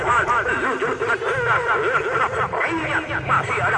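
Crowd of football spectators chattering, shouting and laughing, many voices overlapping without pause.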